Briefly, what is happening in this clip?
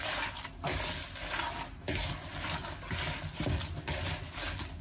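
A bare hand mixing crumbled tofu with breadcrumbs and chopped vegetables in a bowl.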